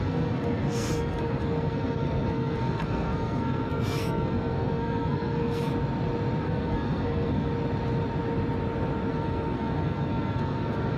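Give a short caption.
Jet airliner cabin noise from a window seat over the wing during the landing approach: the steady roar of the engines and airflow with a steady engine whine on top.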